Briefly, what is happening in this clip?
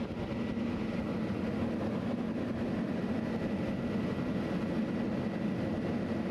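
Old HVAC system running with its high-velocity fan: a loud, steady rush of air and machine noise with a low hum underneath.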